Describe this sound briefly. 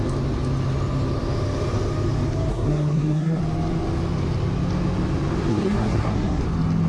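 A car's engine heard from inside the cabin while it is driven on a race track, held at high revs and changing speed through the lap.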